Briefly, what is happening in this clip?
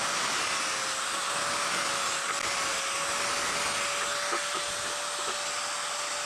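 Angle grinder with a sanding pad running and sanding a wooden board.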